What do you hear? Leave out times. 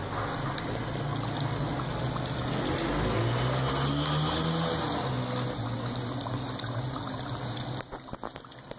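Hot oil in a frying pan sizzling and crackling as red chili powder fries in it, making a chili-oil tempering.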